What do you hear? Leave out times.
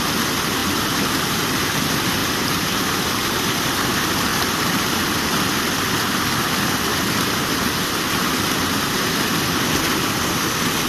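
Muddy floodwater pouring over a concrete ledge and churning into foam below, a steady rushing hiss of falling water.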